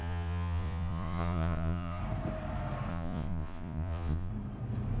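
A diesel tractor engine runs steadily under load while pulling a plough through the field. A few light clicks and rattles sit over the hum.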